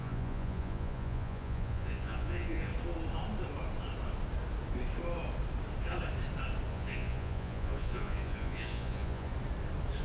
bob smith spring cup ... 600cc group A practice ... luhd pm-01mics to zoom h5 ...
Scarborough, UK, 22 May 2021, 09:35